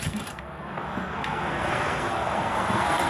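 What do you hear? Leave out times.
A few sharp clicks and knocks.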